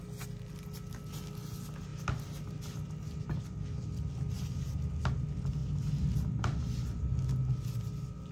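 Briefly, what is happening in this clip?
Hand work wrapping sticky rice around chicken: scattered light taps and handling clicks, three of them sharper, over a low steady hum.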